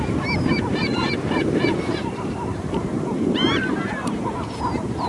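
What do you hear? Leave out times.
A large flock of water birds calling at once: a dense, continuous din of overlapping calls.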